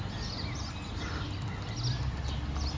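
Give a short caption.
Birds chirping and singing in short repeated calls over a steady low rumble.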